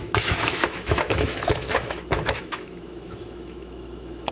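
A quick string of knocks, clicks and rustles as hands rub and move raw tilapia around in a plastic basin, stopping about two and a half seconds in, with one more click near the end.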